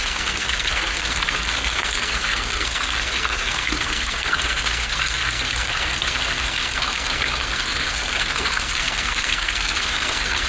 dresden, hauptstraße, small classic fountain
soundmap d: social ambiences/ in & outdoor topographic field recordings